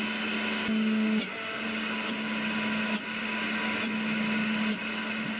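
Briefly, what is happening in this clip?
Makera Z1 desktop CNC mill's spindle cutting aluminium with a 5 mm three-flute end mill.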